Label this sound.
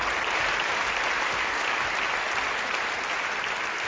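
applause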